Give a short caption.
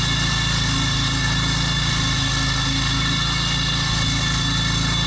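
Small gas engine of a Bartell walk-behind concrete floor saw running steadily.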